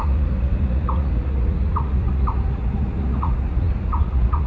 BiHu Park, Taipei City - Sitting on a park bench high
Sitting on a park bench high, Frogs sound, Aircraft flying through